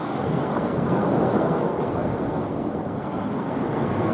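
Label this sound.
sea waves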